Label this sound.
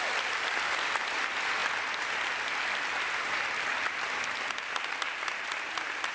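audience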